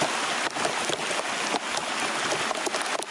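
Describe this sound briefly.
Heavy rain falling, a dense steady patter of drops.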